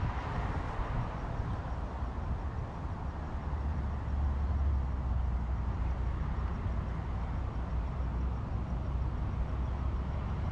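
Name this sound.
road traffic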